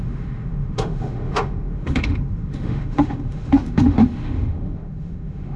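A handful of irregular sharp clicks and knocks, closest together and loudest around three and a half seconds in, over a steady low room hum.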